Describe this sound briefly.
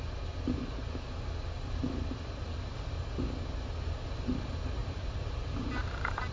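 A domestic cat purring.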